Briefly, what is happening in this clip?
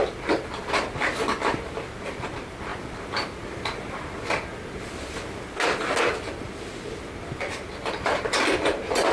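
Colored pencils rattling and clicking in a cardboard box as a baby handles it and pulls pencils out: irregular small clicks and taps.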